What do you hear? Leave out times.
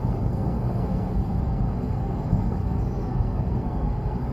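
A car's engine and road hum heard inside the cabin.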